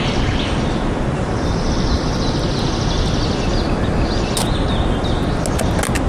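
Steady outdoor background noise with faint high chirping, then a sharp click about four seconds in and three quick sharp clicks a second later as a plastic tub of screws and metal fittings is set down on the wooden chair frame.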